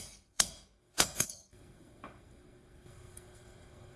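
Hammer blows crimping a lug onto a heavy wiring cable: four sharp strikes within about a second and a half, the last two close together, then a faint steady hum and one more strike at the very end.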